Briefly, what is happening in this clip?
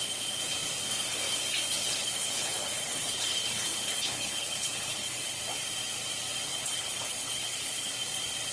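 Shower spray running steadily, with a thin high tone throughout.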